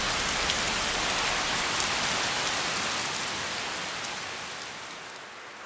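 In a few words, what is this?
rain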